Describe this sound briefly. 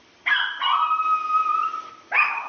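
An animal calling.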